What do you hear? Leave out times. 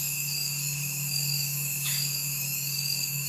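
Late-summer insect chorus of crickets and similar insects.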